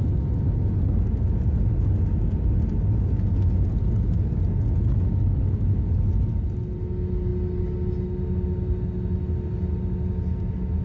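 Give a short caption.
Jet airliner heard from a window seat over the wing-mounted engine.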